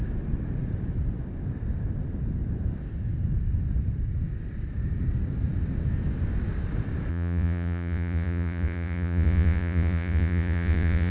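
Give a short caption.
Wind rushing over an action camera's built-in microphone, over the running engine of a Yamaha motorcycle being ridden through city traffic.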